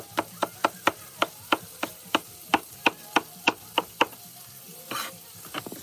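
Chef's knife chopping hot peppers on a plastic cutting board: a quick, even run of about four knife strikes a second, stopping about four seconds in.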